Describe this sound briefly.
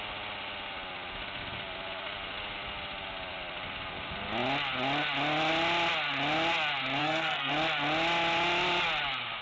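Troy-Bilt 40cc two-stroke chainsaw being started.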